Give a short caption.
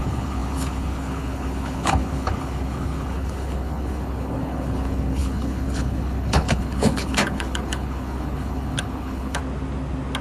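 The doors, trunk lid and latches of a W140 Mercedes-Benz S600 being handled: about ten separate sharp clicks and knocks over a steady low hum.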